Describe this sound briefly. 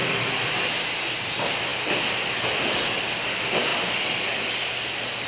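Several radio-controlled 4WD short course trucks racing on a dirt track, a steady high whirring of their motors and drivetrains mixed with the hiss of tyres on the clay.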